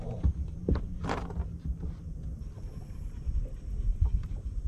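Fishing rod and reel being handled while pitching a bait, over a low wind rumble on the microphone. There are a few light clicks and one short hiss about a second in, and a low steady hum stops about halfway.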